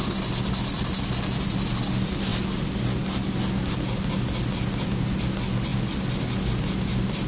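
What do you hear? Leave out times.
Faber-Castell Polychromos colored pencil shading on sketchbook paper.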